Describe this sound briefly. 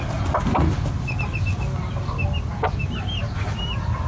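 Chickens clucking.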